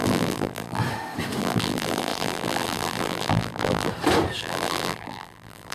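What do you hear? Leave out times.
A large flexible sheet scraping and rustling as it is tipped over and laid back down flat on a table frame.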